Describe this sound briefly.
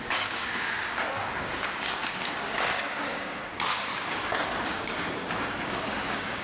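Ice hockey play in an indoor rink: skate blades scraping and carving on the ice.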